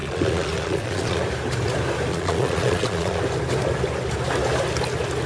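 Water splashing and lapping around a pedal boat under way on a lake, many small splashes in a steady wash, with wind rumbling on the microphone.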